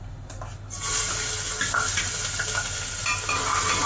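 Chopped onion dropped into hot ghee in a pressure cooker, starting to sizzle about a second in, with a spoon clinking and scraping against the metal as it is stirred.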